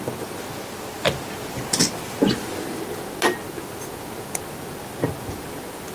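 A handful of small clicks and taps from fly-tying tools being handled and set down at the vise while UV resin is put on and a UV torch is brought up, with one sharp click about three seconds in.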